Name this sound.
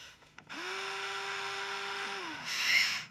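RC excavator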